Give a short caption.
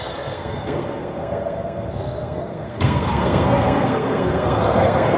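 A basketball bouncing on a hardwood court, with players' voices.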